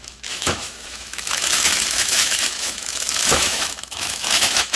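Plastic packaging crinkling and rustling as it is handled. It is faint at first, then crackles steadily from about one and a half seconds in.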